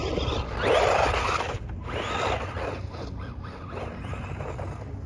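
Original Mabuchi brushed electric motor and gearbox of a 1984 Tamiya Frog RC buggy whining in surges as the throttle is worked. The pitch rises and falls, loudest about half a second in, then comes in shorter bursts.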